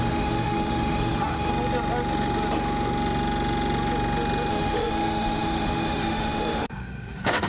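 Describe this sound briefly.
Steady hum with a constant high whine from the machinery inside a self-propelled howitzer's turret.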